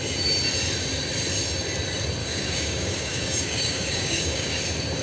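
Freight train of tank cars rolling past with a steady rumble of wheels on rail, and high squealing tones from the wheels coming and going over it.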